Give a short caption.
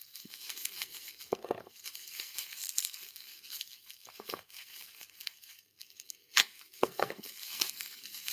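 Bubble wrap crinkling and tearing as it is cut with a knife and pulled open by hand, with a few sharp clicks.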